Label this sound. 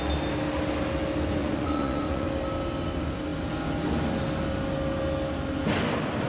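crane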